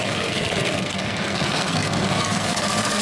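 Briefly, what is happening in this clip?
A steady low motor hum under outdoor background noise.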